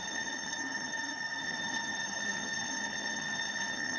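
Steady electrical whine: several constant high tones over a faint low hum and hiss, unchanging throughout.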